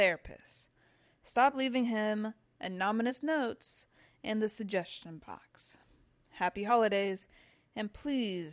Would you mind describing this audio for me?
Speech > Solo speech
“Elf HR Memo” (comedy / character voice / workplace holiday)
A silly, chaotic holiday office memo from Elf HR. Great for character reads or fun social audio. Attention North Pole staff: Whoever keeps replacing the cocoa powder with glitter—we will find you. HR is also reviewing the unauthorized reindeer karaoke incident. Please remember: Santa is not a therapist. Stop leaving him anonymous notes in the suggestion box. Happy holidays. And please stop feeding the Nutcracker espresso.
elfvoice, holidaycomedy, ministory, script